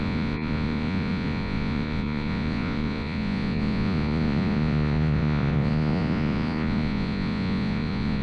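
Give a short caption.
Kyosho Quatrox Eye quadcopter's small electric motors and propellers whining loudly in flight, heard from its onboard camera. The whine holds steady.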